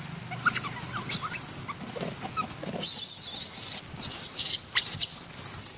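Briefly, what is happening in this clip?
A baby monkey squealing: short high-pitched squeals, several times.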